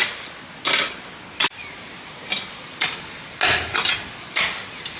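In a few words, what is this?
tapping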